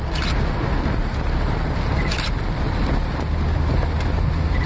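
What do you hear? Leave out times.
A car's engine running as it drives through deep floodwater in a heavy downpour: a steady low rumble under a continuous wash of water noise, with sharp taps now and then.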